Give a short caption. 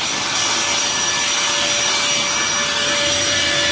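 Kaltmann Titanium KTI-ODL2X20V 40V cordless brushless leaf blower switched on and running steadily at speed.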